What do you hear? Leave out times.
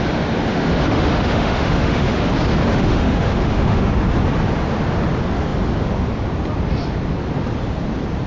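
Ocean surf breaking and washing, with wind buffeting the microphone.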